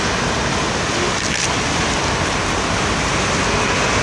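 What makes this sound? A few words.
ambient noise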